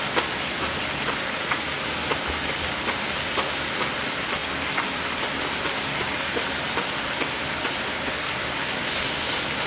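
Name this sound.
sizzling meat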